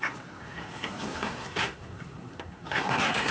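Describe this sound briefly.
Plastic toys being handled: clear plastic Dragon Ball balls and a plastic Tonka toy dump truck.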